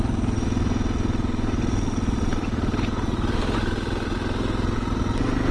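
Suzuki DR650's single-cylinder four-stroke engine running at a steady cruise, heard from on the bike.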